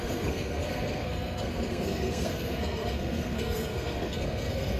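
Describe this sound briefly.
Freight train of covered hopper cars rolling past: a steady low rumble of steel wheels on the rails.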